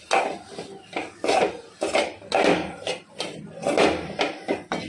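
A metal spoon scraping and knocking against a pan in an irregular series of strokes, as a thick jaggery, chana dal and coconut filling is stirred and sautéed.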